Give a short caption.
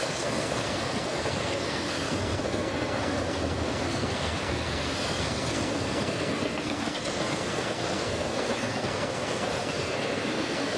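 A long freight train of trailers and containers on flatcars rolling past close by at speed: a steady, loud rumble of wheels on the rails that doesn't let up.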